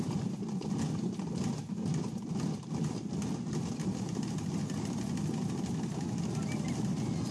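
Many children drumming together with sticks on plastic buckets and drums, a dense steady roll that starts just after a brief pause.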